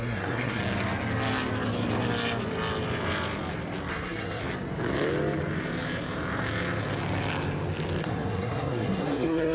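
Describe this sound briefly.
Historic racing cars' engines running at speed as they pass along the circuit, their pitch sliding up and down as they go by.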